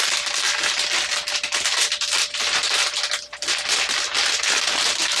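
Packaging of a small wooden model kit being handled: quick, irregular crinkling and rustling with small crackles, easing off briefly about two-thirds of the way through.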